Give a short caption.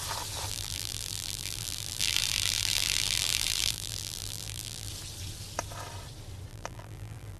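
Egg omelette sizzling in a nonstick frying pan, with a couple of sharp clicks of a spatula against the pan.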